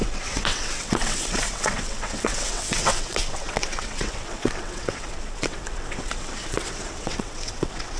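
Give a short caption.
Mountain bike riding over a rocky trail, heard from a mounted camera: a steady rustling rumble of tyres on dirt and stone with many scattered sharp clicks and knocks from the bike.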